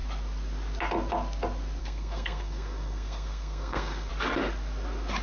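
Scattered sharp metallic clicks and knocks as a spindle indexer is turned and its index pin set into the hole plate, the loudest about four and a half seconds in, over a steady low hum.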